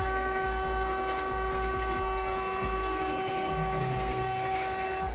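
Vande Bharat Express (Train 18) sounding one long, steady horn blast that cuts off about four and a half seconds in, with a low rumble of the train underneath.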